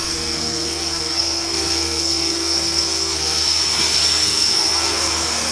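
JR Forza 450 electric radio-controlled helicopter flying, its motor and rotor giving a steady high-pitched whine.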